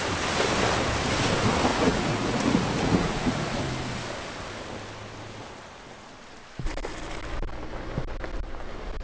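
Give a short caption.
A Ford SUV drives past through mud on a dirt track.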